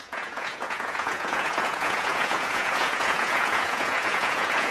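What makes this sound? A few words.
camera shutter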